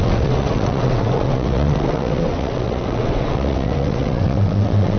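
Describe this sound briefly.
Outboard motors of a cabin boat running through rough breaking waves.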